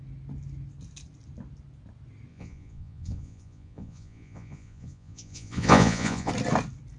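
An armload of split firewood and dry brush set down on the ground: a loud crunching clatter of wood and twigs lasting about a second, then a single dull thump.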